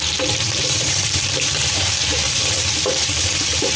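Sliced onions and green chillies sizzling steadily in hot olive oil in a kadhai. A wooden spatula stirs them, scraping and tapping against the pan about once a second.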